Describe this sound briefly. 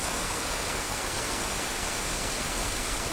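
Steady rushing of river water, an even hiss.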